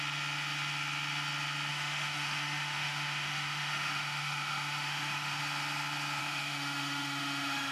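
A small engine idling with a steady, even hum.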